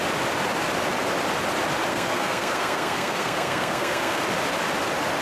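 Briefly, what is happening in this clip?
Fast river rapids rushing over boulders: a steady, even rush of whitewater with no change in level.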